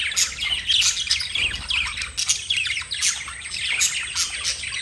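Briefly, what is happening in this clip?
Several budgerigars chattering: a dense, unbroken run of quick chirps, warbles and squawks.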